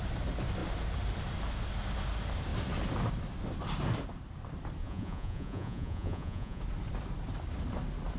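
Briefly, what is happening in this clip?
Car driving, heard from inside the cabin: a steady low rumble of engine and tyres on the road, with frequent small rattles and knocks.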